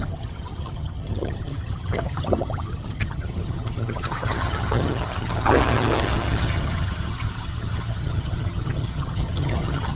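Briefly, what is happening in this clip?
Small waves lapping and trickling against a stone seawall.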